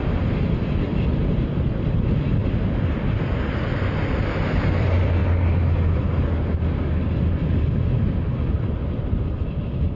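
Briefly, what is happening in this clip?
Wind rumbling over the microphone of a camera on a moving bicycle, with traffic noise from cars on the highway.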